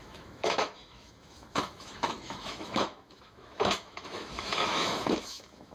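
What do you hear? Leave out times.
Handling noise: a series of knocks and clunks as boxes are moved and set down.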